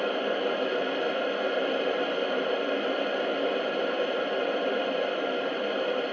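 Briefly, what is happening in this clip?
Steady hiss of band noise from a JRC NRD-525 shortwave receiver as it is tuned slowly across the 15-metre band, around 21.155 to 21.160 MHz, with no station coming through.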